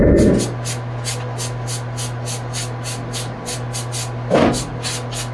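Steady low electrical hum with faint, rapid ticking about four times a second. A low thump comes at the start, and a sharp knock comes about four and a half seconds in and again at the end.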